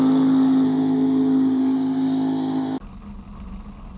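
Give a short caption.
Supercharged mud-racing engine at full throttle through a mud pit: it revs up and holds a steady high pitch, the sound cuts to a more muffled recording.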